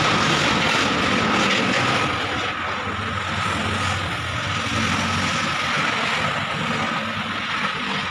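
Steady drone of a running engine with a faint whine, fading away near the end.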